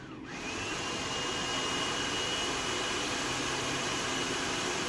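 Electric food processor motor running with the chopping blade, its whine rising in pitch during the first second and then holding steady. It is chopping a bowl of kale and sweet peppers.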